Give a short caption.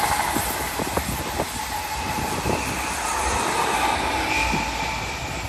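High-speed passenger train passing.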